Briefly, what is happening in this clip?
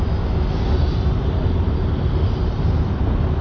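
Steady outdoor city noise of traffic, with a heavy low rumble.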